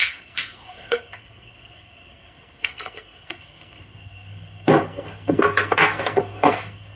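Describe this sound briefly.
Steel parts of a compressed-air engine cylinder (piston, push rod, cylinder) clinking, knocking and scraping against each other and the bench as they are handled by hand.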